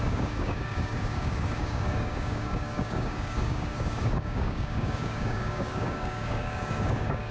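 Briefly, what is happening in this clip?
Heavy wind buffeting the microphone on a motorboat, with the steady tones of the boat's engine running underneath.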